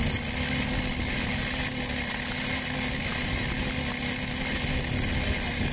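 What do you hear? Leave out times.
MiniSKY microduct fiber cable blowing machine running steadily: a constant machine drone with several steady tones over a hiss, unchanging throughout.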